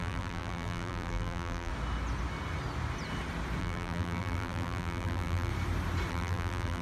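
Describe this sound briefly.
Airport apron noise: a steady low rumble of ground vehicles and engines.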